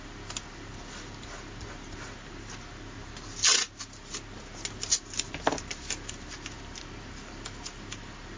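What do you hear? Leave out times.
Masking tape and vinyl backing paper being handled and pressed down by hand on a cutting mat: scattered rustles and clicks.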